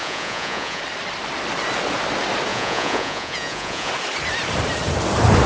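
Steady sound of ocean surf with a few short bird chirps over it. About four and a half seconds in, a louder, deeper rumbling noise sets in.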